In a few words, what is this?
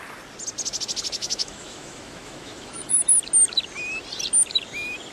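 bird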